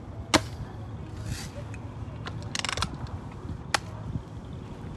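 Lever-action BB gun: a sharp shot about half a second in, a quick rattle of clicks just before three seconds in as the lever is worked to cock it, then a second sharp shot about four seconds in that misses the target.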